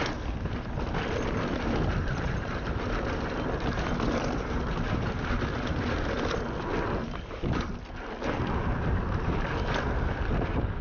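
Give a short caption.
Wind buffeting the microphone over the rumble of mountain bike tyres on a rough dirt trail, with frequent short knocks as the bike jolts over bumps and rocks.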